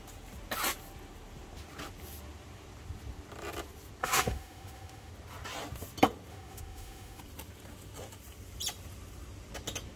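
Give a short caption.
Steel brick trowel working mortar: scattered clinks and taps of the trowel, with a few longer scrapes as mortar is spread along the top of the brick course.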